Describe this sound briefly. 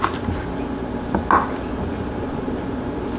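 Chef's knife cutting through a cucumber and striking a wooden cutting board: about six separate chops, unevenly spaced.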